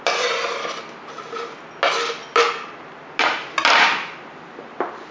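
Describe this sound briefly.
Chef's knife scraping chopped crackers off a cutting board into a small ceramic bowl, with about seven sharp knocks and clinks of knife and board against the bowl, each dying away quickly.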